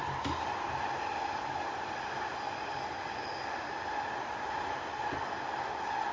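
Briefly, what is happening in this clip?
London Underground Central Line 1992 stock train heard from inside the carriage running through a tunnel.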